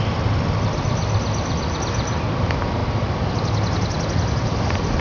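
Outdoor ambience: small songbirds give two high, fast trills over a steady low background hiss and hum. A single sharp click comes near the end.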